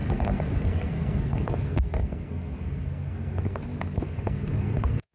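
Handling clicks and knocks on a smartphone as a wireless microphone's receiver is plugged into its charging port, with one sharp click about two seconds in. Near the end the audio cuts out completely for a moment.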